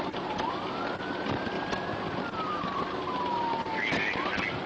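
An emergency vehicle's siren wailing, its pitch slowly rising and then falling once, with sharp clicks scattered through it and a short louder burst of noise about four seconds in.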